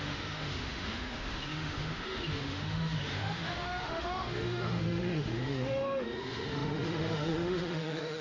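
Rally car engine revving hard through the gears, its pitch climbing and dropping repeatedly with shifts and lifts as it passes.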